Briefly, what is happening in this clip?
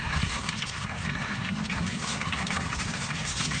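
Aluminium foil crinkling and crackling as it is folded over and pressed down by hand into a packet.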